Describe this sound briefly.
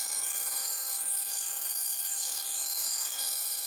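Bench grinder's white abrasive wheel grinding the edge of a steel cleaver blank, throwing sparks: a steady rasping hiss of steel on the wheel over the grinder's hum.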